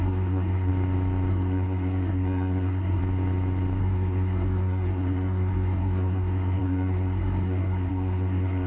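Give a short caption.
Ultralight aircraft's engine and propeller running at a steady high power through the takeoff roll and climb-out: a constant, unchanging drone.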